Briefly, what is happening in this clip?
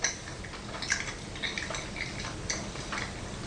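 A person eating a slice of pizza: soft chewing and mouth sounds with scattered small clicks and light clinks of a plate.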